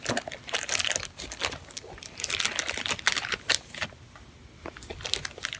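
Plastic zip-top bag crinkling and crackling under fingers that press and smear the paint inside it, in quick irregular bursts, with a quieter stretch about four seconds in.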